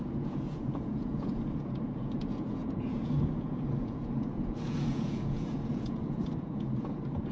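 Car running slowly across a paved car park, heard from inside the cabin: a steady low engine and road hum, with a short hiss about five seconds in.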